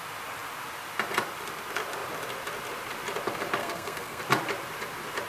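Light clicks and taps of hands and a screwdriver working on a plastic laptop base and its metal hinge mount, over a steady low hiss. Two quick clicks come a little under one and a half seconds in, and the sharpest comes about four and a half seconds in.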